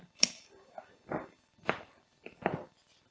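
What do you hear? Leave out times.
Plastic side-release buckle of a waterproof roll-top backpack being clicked.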